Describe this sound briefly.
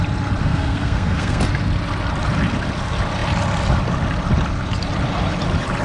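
Boat motor running with the boat under way.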